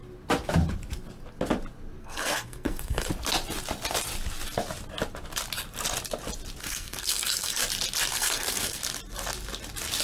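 Foil and plastic wrapping of a trading-card pack being torn open and crumpled by hand: a few scattered clicks at first, then dense crinkling from about one and a half seconds in, busiest near the end.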